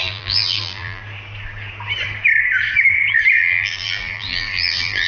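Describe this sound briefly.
A chorus of small birds chirping and twittering continuously, many short calls overlapping.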